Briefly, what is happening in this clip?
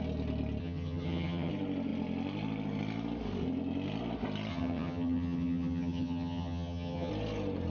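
BMW 318iS 1.8-litre four-cylinder engine revving hard as the car is driven on test. Its pitch climbs and drops repeatedly.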